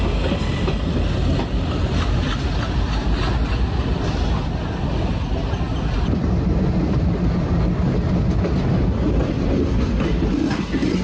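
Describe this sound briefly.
Passenger train running on the line, heard from on board: wheels clattering over the rail joints above a steady rumble.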